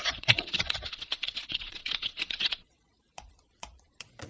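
Rapid typing on a computer keyboard: a dense run of quick key clicks that stops about three seconds in, followed by a few single clicks.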